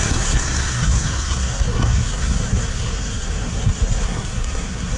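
Lada Niva's four-cylinder engine running steadily at low revs, with a few dull thumps.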